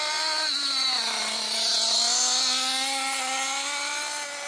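Nitro RC buggy's Alpha Plus glow engine running at a quarter to half throttle during break-in, running rich and leaning out a little on the pull. Its steady buzzing note drops in pitch about a second in, then holds.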